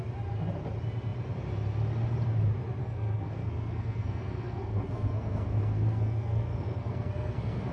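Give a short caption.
A transit bus's Cummins ISL9 inline-six diesel, driving through a ZF Ecomat 6HP594 automatic transmission, running with a steady low drone.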